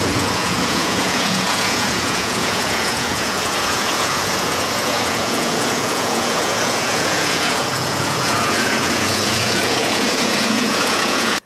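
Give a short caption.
Model trains running on the layout's track.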